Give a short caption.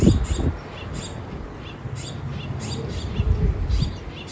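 Small songbirds chirping, short high chirps repeated in scattered clusters.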